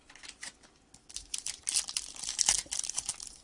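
Foil wrapper of a Topps Chrome trading-card pack crinkling and tearing as it is ripped open, starting about a second in after a few soft clicks.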